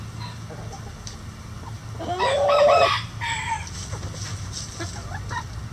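A rooster crows once, for about a second near the middle, the loudest sound here. Hens cluck softly around it.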